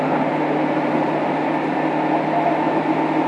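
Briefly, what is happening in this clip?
Inside a JR Kyushu 103 series electric commuter car, motor car MoHa 102-1514: a steady drone of the train's equipment and running noise, with several humming tones that hold one pitch and never rise or fall, and a couple of faint ticks.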